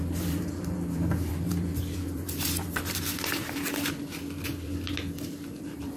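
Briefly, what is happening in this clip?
Origami paper rustling and crinkling as it is folded and creased by hand, with frequent short, irregular taps and scrapes of paper and fingertips on the tabletop. A faint steady hum lies underneath.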